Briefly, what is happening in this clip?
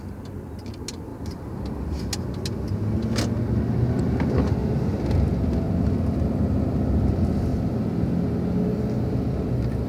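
Car cabin noise while driving: a steady low rumble of engine and tyres, with a few sharp clicks along the way.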